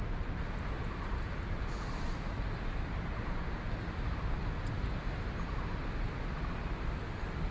聚盛里, Zhongshan District - Parking lot
Parking lot, Environmental sounds